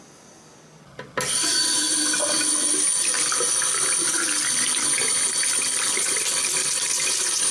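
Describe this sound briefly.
Tap water running in a steady stream into a bathroom sink, over the part being rinsed.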